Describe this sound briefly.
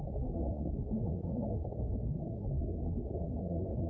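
Underwater ambience picked up by a submerged camera: a steady, muffled low rumble of water with no high sounds at all.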